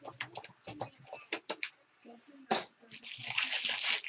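Foil trading-card pack wrappers being torn open and crumpled by hand: a run of crackling and crinkling with sharp clicks, easing off briefly about halfway through and then crackling steadily again near the end.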